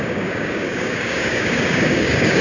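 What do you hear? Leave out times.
Wind and sea noise on a cruise ship's open deck, with the rush of the ship's wake along the hull.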